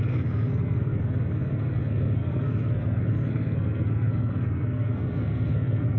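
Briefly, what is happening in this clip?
Steady engine and road rumble of a moving road vehicle.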